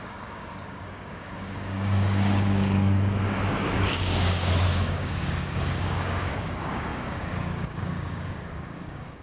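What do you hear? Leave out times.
Road traffic passing.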